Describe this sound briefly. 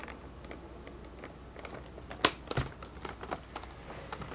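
Stiff clear plastic packaging trays crinkling and clicking as they are handled and lifted out of a cardboard box.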